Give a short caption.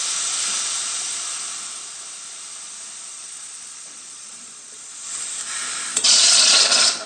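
Air hissing out of a loosened plug on a pressurised water line as it is bled, fading as the pressure falls.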